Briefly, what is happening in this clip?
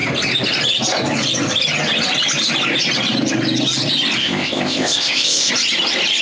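Many caged budgerigars and cockatiels chattering and screeching together in a continuous, shrill din.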